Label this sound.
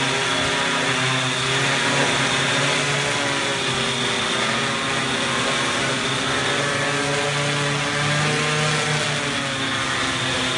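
drone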